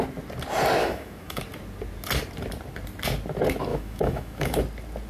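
Sharp plastic clicks and knocks from a Mattel Yangchuanosaurus dinosaur figure as its bite action and jaw are worked by hand. The clicks come irregularly, roughly every half second.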